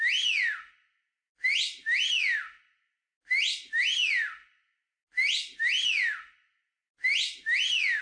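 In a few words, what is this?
whistling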